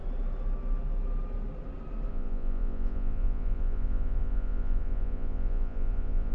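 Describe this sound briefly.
Mahindra 85P tractor's diesel engine running, its pitch rising and falling as the tractor comes down the trailer ramps.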